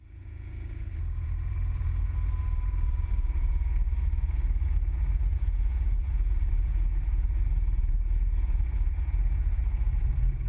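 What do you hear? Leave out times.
Motorcycle riding steadily at road speed, heard from the bike itself: a loud, even low rumble of engine and wind.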